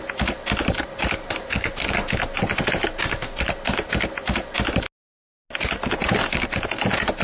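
Typing on a computer keyboard: a quick run of key clicks lasting about five seconds, a short pause, then a second run of clicks.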